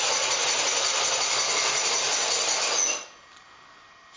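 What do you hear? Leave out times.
Small electric motor driving a toy car through a 42:1 gear reduction: a steady mechanical whir with a high gear whine as the car runs across a wooden floor.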